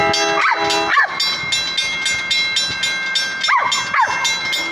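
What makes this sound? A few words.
crossing bell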